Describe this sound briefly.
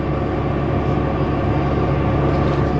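Steady engine drone of harvest machinery heard from inside a tractor cab: a Claas Lexion combine working soybeans alongside, growing gradually louder.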